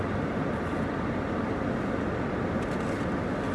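Steady, even background rumble inside a car's cabin, with no distinct events.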